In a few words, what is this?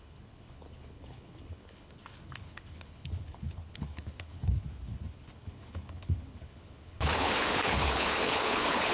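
rain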